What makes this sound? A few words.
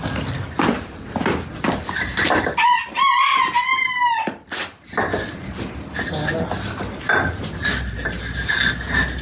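rooster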